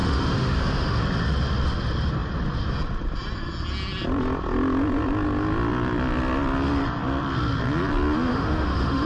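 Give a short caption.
2022 GasGas MC250F four-stroke single-cylinder motocross engine revving hard under riding load, its pitch rising and falling over and over as the bike is ridden and shifted around the track.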